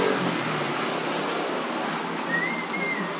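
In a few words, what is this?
vehicle engine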